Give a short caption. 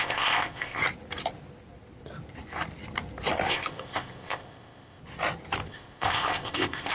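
A cardboard Smarties box being torn open further and handled, giving crackly tearing and rustling in three short spells with quiet gaps between them.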